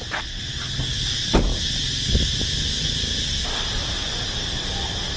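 Steady background noise with a high hiss and low rumble, broken by a few dull thumps, the loudest about one and a half seconds in.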